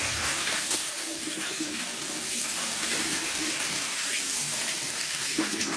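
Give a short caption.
Water from a hose spraying and splashing onto a dog's wet coat and the floor, a steady rushing hiss.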